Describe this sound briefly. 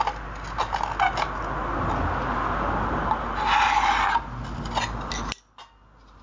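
Small steel tools (a steel rule, square and scribe) clinking and scraping against an anvil face and a piece of sheet steel as it is measured and marked out.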